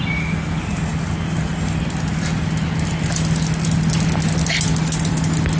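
Footsteps on a concrete path, with small clicks that grow more frequent in the second half, over a low steady hum.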